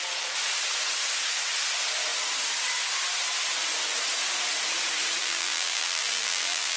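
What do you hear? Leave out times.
Steady rushing hiss of background noise at an even level, with faint short chirp-like tones scattered through it.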